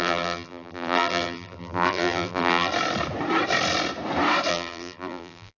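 Anteater growling: a run of growls in quick succession, each under about a second long, breaking off abruptly near the end.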